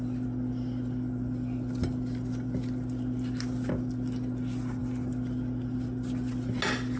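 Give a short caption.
Kitchen utensils tapping and clinking lightly against dishes.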